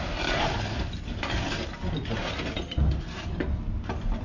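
Red-hot lumps of charcoal being shifted in a sunken hearth with a metal shovel and tongs: a scraping rustle in the first second, then scattered sharp clinks and knocks of charcoal and metal.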